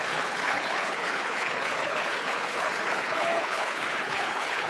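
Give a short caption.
Deputies in a parliamentary chamber applauding: steady clapping from many hands that holds at an even level throughout.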